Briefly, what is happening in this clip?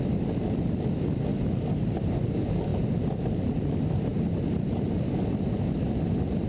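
Onboard audio of a high-speed, Ferrari-themed roller coaster ride: a loud, steady low rush of wind on the camera's microphone as the train races along the track.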